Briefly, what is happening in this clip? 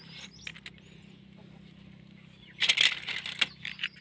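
Small plastic toy vehicles and figures clattering as they are handled in a plastic mesh basket.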